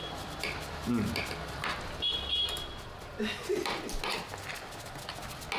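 Metal spoons clinking and scraping against a shared serving dish as people eat, in scattered short clicks, with a brief "mm" of appreciation about a second in. A short, high steady tone sounds a little after two seconds.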